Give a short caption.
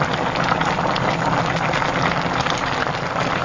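Mackerel and radish braise simmering in a shallow pan, a steady hiss of small popping bubbles, its spicy sauce reduced to a little liquid.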